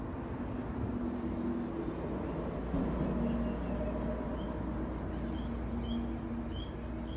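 A steady low engine drone with wavering hum tones runs underneath. From about halfway, a bird's short high chirps repeat at roughly half-second intervals and quicken near the end.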